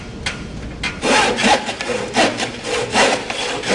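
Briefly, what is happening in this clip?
Traditional handsaw cutting a wooden board. It starts with three slow, separate pull strokes to cut a starting groove.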